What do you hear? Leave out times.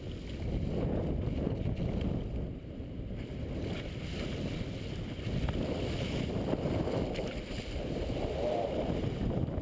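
Wind buffeting the microphone of a camera on a moving kite buggy, mixed with the low rumble of the buggy's wheels rolling over wet beach sand; a steady, fluctuating rushing noise with no engine.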